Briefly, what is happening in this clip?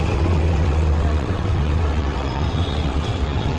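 Steady, loud low rumble of vehicle engines and road traffic.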